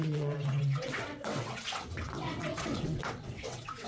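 Water splashing, with a voice speaking for about the first second and two sharp knocks later on.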